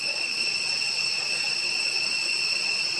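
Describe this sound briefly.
Steady high-pitched insect chorus, an unbroken drone with no pauses.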